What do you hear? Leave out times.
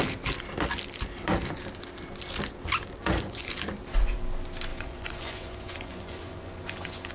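Kitchen food-preparation handling sounds: sharp clicks and knocks of bowls and utensils, with soft squishing and scraping as salted cucumber is squeezed and stirred into tuna with a spatula in an enamel bowl.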